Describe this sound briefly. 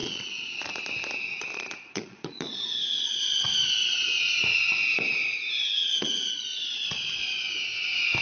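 Fireworks display: a rapid run of sharp bangs and crackling bursts.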